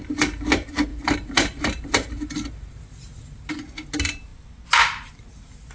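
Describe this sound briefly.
Screwdriver turning screws in the cast aluminium frame of a 1960s Duncan parking meter mechanism. A quick run of small clicks and scrapes comes first. Sharper metal clinks follow at intervals.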